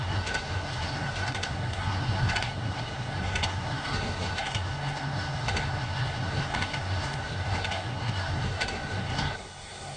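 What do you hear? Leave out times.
Chicago & North Western diesel locomotives running past.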